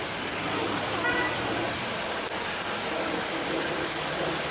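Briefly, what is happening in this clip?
Street ambience in a snowstorm: vehicle traffic and engines going by on a snowy city street.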